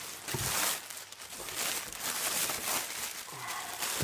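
Inflated plastic air-cushion packing pillows crinkling and rustling as they are handled and pulled out of a cardboard box, loudest about half a second in.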